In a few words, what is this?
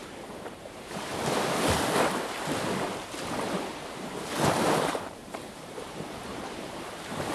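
sea waves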